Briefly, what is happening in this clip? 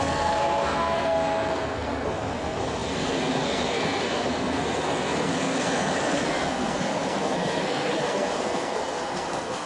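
ČD class 749 'Bardotka' diesel locomotive with a six-cylinder engine pulling away with a loud, low engine rumble.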